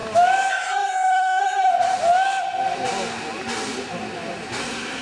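Steam locomotive whistle hauling the Štefánik armoured train: one long steady blast of about a second and a half, then a short second blast, over the hiss of steam.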